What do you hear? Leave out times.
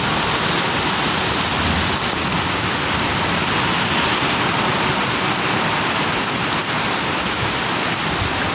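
Heavy rain falling steadily on grass and trees, an even hiss that keeps up throughout.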